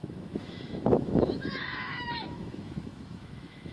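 A distant person yelling: one high, wavering call of under a second about halfway through. Under it are low wind rumble and a few handling bumps on a phone microphone.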